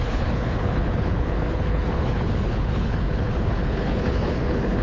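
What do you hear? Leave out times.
Steady road and traffic noise from a car driving through city streets: a constant low rumble, with other vehicles passing by now and then.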